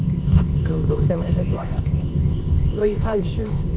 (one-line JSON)
{"title": "Family picking blueberries, Hockley, Texas - Chmielewski’s Blueberry Farm: Family", "date": "2012-05-29 11:49:00", "description": "Fun at Chmielewski’s Blueberry Farm's last pick of the season. Birds, buckets, kids, cicadas and other bugs, airplane traffic, ants, people talking..\nChurch Audio CA-14 omnis on sunglasses dangling around my neck (not so smart) > Tascam DR100 MK-2", "latitude": "30.04", "longitude": "-95.79", "altitude": "62", "timezone": "America/Chicago"}